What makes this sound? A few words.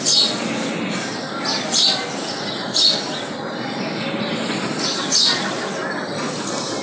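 bird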